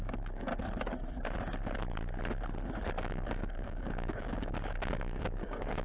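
Mountain bike ridden over a bumpy dirt track, heard through the riding camera's microphone: a loud, overdriven wind rumble with frequent clattering knocks as the bike and camera jolt over the ground.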